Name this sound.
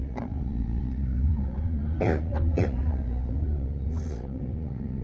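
cough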